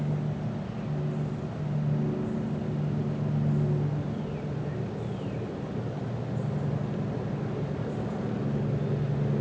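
An engine running steadily, heard as a low hum that swells and eases slightly in level, with a couple of faint short chirps about halfway through.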